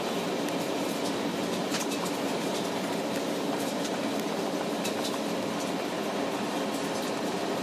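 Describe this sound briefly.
A car rolling along a gravel road: a steady rumble of tyres on loose gravel, with scattered sharp ticks of stones flicked against the car.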